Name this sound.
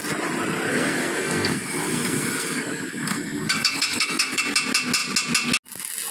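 arc welder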